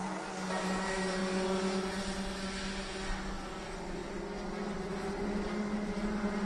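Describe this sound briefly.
Several Rotax 125 cc two-stroke racing kart engines running together as the karts race past. Their pitch repeatedly climbs and drops as the drivers rev up and lift off.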